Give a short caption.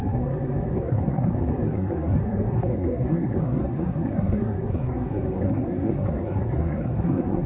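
Steady in-cabin noise of an Airbus A321 climbing after takeoff, heard from a window seat over the wing: the engines' loud drone mixed with the rush of air, with a steady mid-pitched hum running through it.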